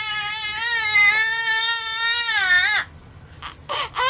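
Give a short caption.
Baby crying hard: a run of short wails and long, wavering wails with brief breaks between them.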